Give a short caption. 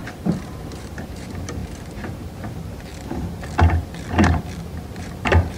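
Clicks and knocks of hands and tools fitting a heater hose onto a plastic coolant hose tee in an engine bay.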